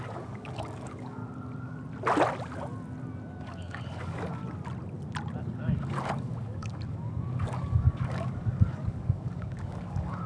Matoska Park - Waves hitting the boat ramp
The microphone was place a few feet from the water line as waves lapped against the boat ramp.
Minnesota, United States, 14 May 2022, 20:15